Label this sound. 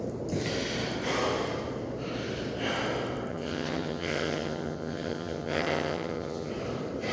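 breathing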